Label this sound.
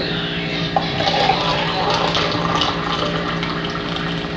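pouring water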